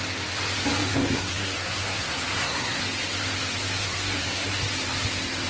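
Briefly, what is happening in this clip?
A whole siakap (Asian sea bass), coated in salt and cornstarch, deep-frying in hot oil.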